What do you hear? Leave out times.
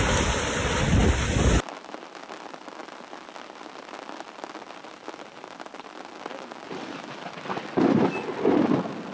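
Thunderstorm downpour with heavy rain and wind hitting the microphone, loud and rough.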